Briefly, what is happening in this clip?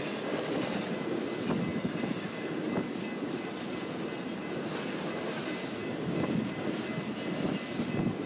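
A train's cars rolling past close by: a steady rumble with steel wheels clicking over rail joints.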